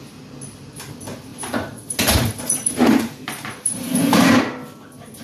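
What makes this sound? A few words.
dog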